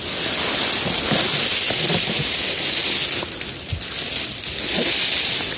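Dry grass stems rustling and swishing as someone pushes through them on foot, in two long swells, with a few soft thumps underneath.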